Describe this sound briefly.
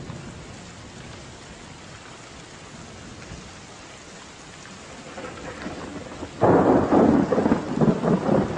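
Thunderstorm: steady rain falling with rolling thunder.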